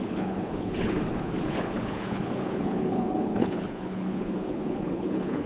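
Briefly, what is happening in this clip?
Boat engines running through breaking inlet waves, over a constant wash of rushing, splashing water.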